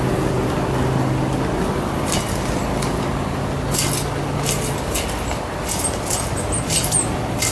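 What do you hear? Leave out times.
Irregular sharp clicks and taps of small birds feeding at a metal-mesh seed feeder, pecking seed and gripping the metal perches.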